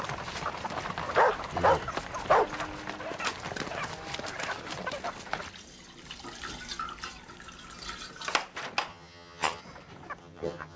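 A dog barking a few times over a busy background of clatter. About five and a half seconds in, the sound drops to a quieter stretch with scattered sharp knocks and clicks.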